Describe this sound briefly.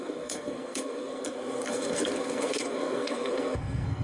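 Butter paper and aluminium foil being handled and rolled by hand, rustling and crinkling over a steady hum.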